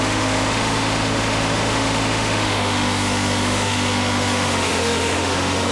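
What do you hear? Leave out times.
New Holland 3630 tractor's diesel engine, modified with a turbo and reworked diesel pump, running loud and close. Its speed drifts slightly.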